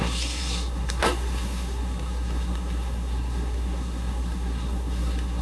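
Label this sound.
handling noise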